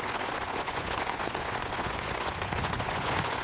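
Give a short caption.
Steady rain falling, a dense even hiss of many small drops that holds at the same level throughout.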